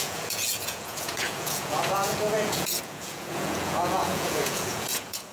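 Metal forks and spoons clinking and scraping against plates while eating, with several sharp clinks spread through.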